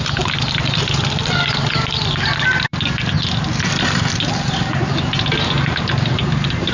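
Battered frog pieces deep-frying in hot oil, a steady sizzle with many sharp crackling pops.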